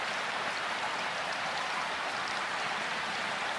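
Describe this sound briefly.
Steady rain falling in a forest: an even hiss with scattered louder single drops.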